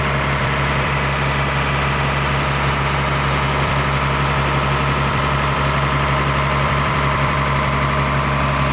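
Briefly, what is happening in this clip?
Caterpillar diesel power unit of a 1994 Tigercat 726 feller buncher running steadily, heard up close at the open engine compartment.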